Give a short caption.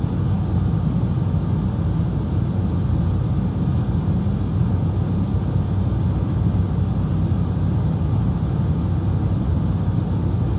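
Steady low mechanical hum with no distinct events and no change in level throughout.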